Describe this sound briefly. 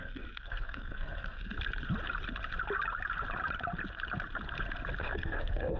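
Underwater sound picked up by a submerged action camera: a muffled low rumble of moving water with gurgling and crackling clicks.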